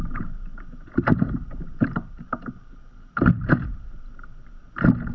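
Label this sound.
water lapping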